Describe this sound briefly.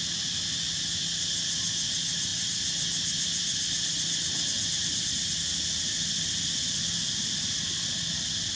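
Steady, high-pitched insect chorus.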